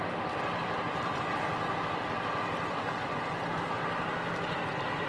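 A tugboat's engine running steadily under way, a continuous drone under the wash of churning water.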